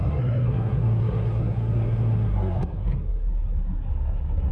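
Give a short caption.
Willys CJ-2A Jeep's engine running under load as it crawls over a square-edged wooden beam. The engine's pitch rises and falls several times as the throttle is worked.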